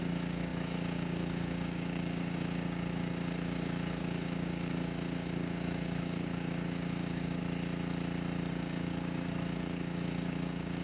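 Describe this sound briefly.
Small engine-driven water pump running steadily, pumping water.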